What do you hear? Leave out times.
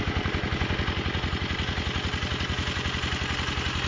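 Single-cylinder diesel engine of a Yanmar two-wheel hand tractor running steadily with a rapid, even chug as it pulls a harrow through a flooded rice paddy.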